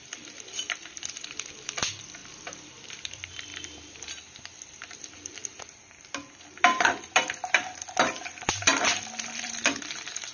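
Dry fruits and makhana sizzling as they fry in desi ghee in a pan, a steady hiss under the sharp clicks and scrapes of a steel ladle stirring against the pan. The ladle's clatter is loudest a little past halfway and again at the very end.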